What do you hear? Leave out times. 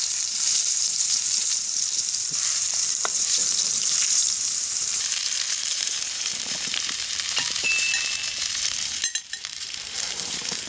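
Flour-dredged pike pieces frying in hot oil in a pan: a steady sizzle with scattered pops.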